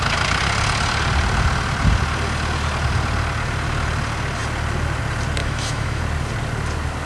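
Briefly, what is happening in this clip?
A steady low mechanical hum with a hiss over it.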